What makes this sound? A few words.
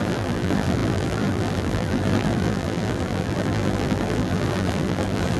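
rain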